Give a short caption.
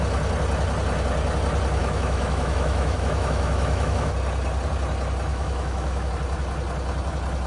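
Yanmar 6PHT six-cylinder turbo diesel inboard engine running steadily at a low, even speed, heard close up in the engine compartment.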